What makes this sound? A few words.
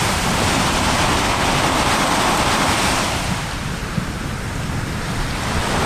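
ocean waves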